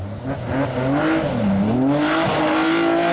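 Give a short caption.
BMW M3 E36 rally cars' straight-six engines revving hard on gravel stages, the pitch climbing and dropping again and again through gear changes and lifts. In places a rushing spray of gravel and tyre noise rises over the engine.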